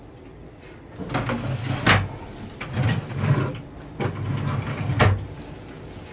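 A cabinet drawer sliding and scraping along its runners in three pushes. The first and last pushes end in a hard knock, about one and a half seconds in and about four and a half seconds in.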